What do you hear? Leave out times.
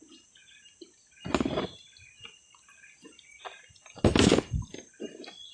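Footsteps wading through shallow river water: a handful of separate sloshing splashes.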